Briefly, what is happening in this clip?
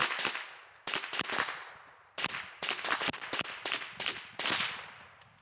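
Gunfire from two shooters.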